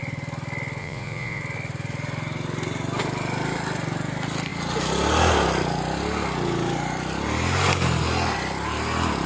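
Small Honda motorcycle's engine running steadily at low speed, then revved up and down several times from about halfway through as it is ridden over rutted mud.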